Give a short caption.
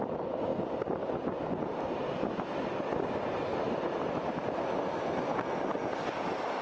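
São Paulo Metro subway train running into an underground station and slowing to a stop, loud throughout. A whine falls in pitch as it slows.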